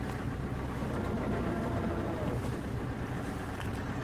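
Motor boat's engine running with a steady low hum, under a constant wash of noise. One brief click near the end.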